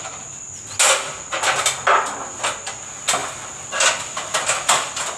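A metal filler scraper knocking and scraping against a hand-held filler board in about a dozen irregular strikes, with a steady high thin whine behind them.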